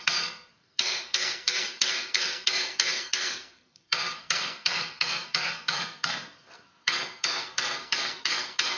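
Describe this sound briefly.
A 1-pound ball peen hammer striking the red-hot corner of a steel bar clamped in a vise.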